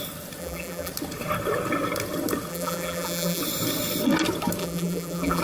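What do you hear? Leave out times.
Scuba diver breathing through a regulator underwater.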